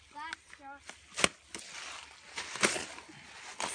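A brief voice sound, then two sharp knocks of hard objects: the louder one about one and a half seconds in, the other near three seconds.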